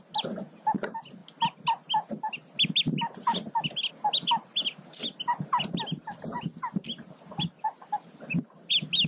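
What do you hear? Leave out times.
Newly hatched mallard ducklings peeping, with many short high chirps in quick runs, mixed with a mallard hen's low, soft clucking calls.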